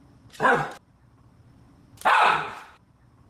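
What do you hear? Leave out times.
Poodle barking repeatedly.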